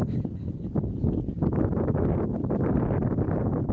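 Wind buffeting the microphone outdoors, a dense, gusty low rumble.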